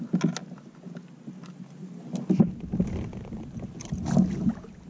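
Scattered light knocks and clicks of a fish lip gripper and fishing gear being handled on a plastic sit-on-top kayak. A low rumble comes in about two and a half seconds in.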